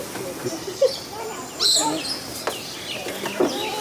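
Chickens clucking with short, scattered calls, and a bird chirping sharply once about halfway through, mixed with a few soft knocks.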